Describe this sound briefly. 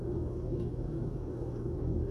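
Steady low rumble of background noise in a small room, with a few faint, short ticks.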